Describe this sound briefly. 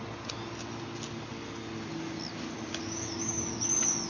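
Birds chirping in a garden where hens are foraging.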